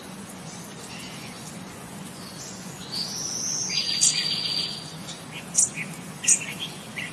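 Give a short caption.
Small songbirds chirping.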